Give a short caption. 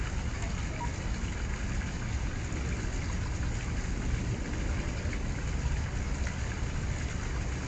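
A steady, even hiss.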